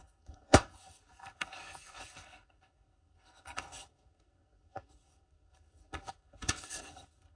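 Black plastic DVD case being handled: a sharp snap about half a second in as the case is opened, a short scraping rustle, scattered clicks of the plastic, and a second louder snap and scrape near the end as the case is shut.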